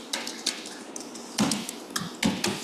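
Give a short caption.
Irregular clicks and taps of a computer keyboard and mouse as a web search is typed in and entered, some keystrokes coming in quick little runs.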